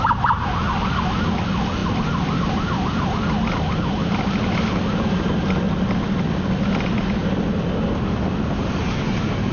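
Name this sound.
siren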